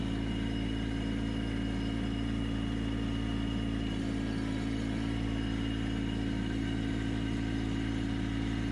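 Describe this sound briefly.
Kubota LX2610 compact tractor's three-cylinder diesel engine running at a steady speed while its front loader works a root grapple.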